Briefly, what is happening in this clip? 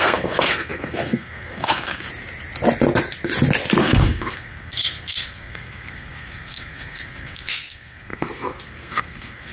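Cardboard-and-plastic packaging being opened: scattered scraping and tearing as a utility knife slits the packing tape and the box is opened.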